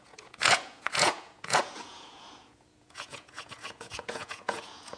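Scissors cutting through a cardboard template: three strong snips about half a second apart, then a run of quicker, lighter snips and clicks near the end.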